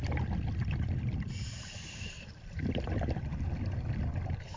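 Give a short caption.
Scuba diver breathing through a regulator underwater.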